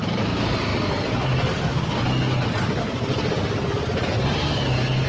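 Motorbike engine running in slow, congested street traffic, with the mixed noise of surrounding cars and bikes. The engine note climbs in the last second or so, as if the bike speeds up.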